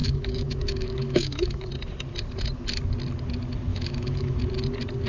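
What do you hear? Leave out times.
Electric scooter riding over an asphalt path: a steady low rumble of the wheels and air, with a faint motor whine that wavers a little in pitch and scattered light clicks and rattles.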